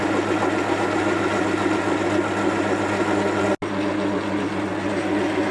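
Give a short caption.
Metal lathe running under power with a steady mechanical whine while a carbide insert turns down cast brass round stock on medium feed.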